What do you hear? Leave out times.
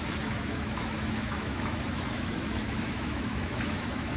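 Steady outdoor background noise: an even low hiss and hum, with one constant low tone running through it.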